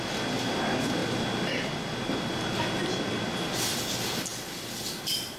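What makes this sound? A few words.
applause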